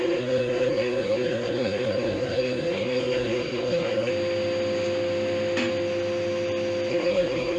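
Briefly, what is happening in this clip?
12-inch combination planer-thicknesser with a helical cutter head running in thickness-planing mode, a steady machine hum with its dust extraction running.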